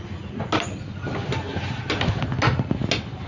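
Small plastic Rubik's cube pieces clicking and skittering on a concrete floor as kittens bat at them: several irregular sharp taps, the loudest near the end.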